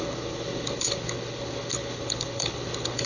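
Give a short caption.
A 2 mm Allen key working a small screw in a plastic security-camera housing: faint, irregular little clicks and ticks.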